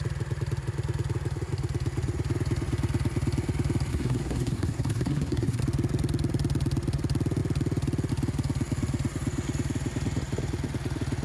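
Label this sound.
dirt bike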